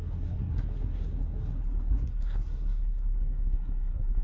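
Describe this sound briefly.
Inside a car's cabin driving slowly over a bumpy grass track: a steady low rumble from the engine and tyres, with scattered small clicks and rattles throughout.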